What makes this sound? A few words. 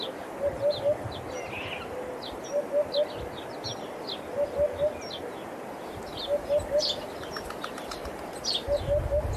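hoopoe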